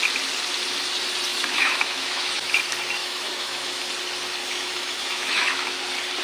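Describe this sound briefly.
Cassava pieces deep-frying in hot oil in a pan, a steady sizzle throughout. Scattered clicks and scrapes come from a metal slotted spoon stirring the pieces and lifting them out.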